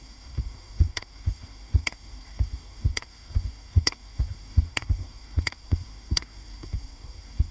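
Computer mouse clicking, short sharp clicks coming unevenly about twice a second, over a faint steady hum.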